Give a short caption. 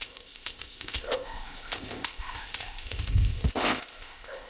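Salted gizzard shad grilling on a wire grill over a charcoal fire, crackling and popping densely as fat and salt spit onto the hot coals.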